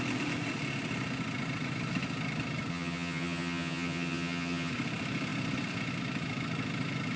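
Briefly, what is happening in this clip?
ATV engine running steadily, with no revving, as the quad crawls through shallow water and onto the bank.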